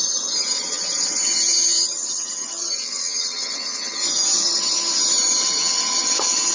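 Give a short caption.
Small brushed 12 V DC motor driven by a PWM speed controller.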